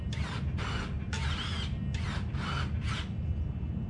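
Traxxas TRX6 RC truck's electric motor and drivetrain whirring in about five short throttle blips, the whine rising and falling in pitch within each.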